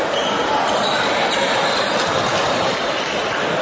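Live sound of an indoor basketball game: a steady din of crowd voices echoing in the hall, with a basketball bouncing on the court.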